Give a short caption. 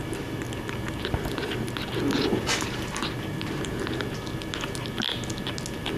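Kitten eating soft wet food from a plate: faint, quick smacking and licking clicks.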